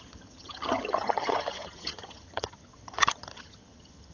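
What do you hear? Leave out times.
Kayak paddles dipping into the water.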